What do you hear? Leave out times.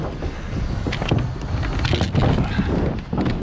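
OSB sheathing panel being handled and set down on wooden roof trusses: scraping and a scatter of light knocks, over a steady low rumble.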